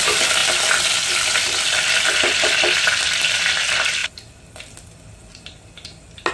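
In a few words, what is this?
frying food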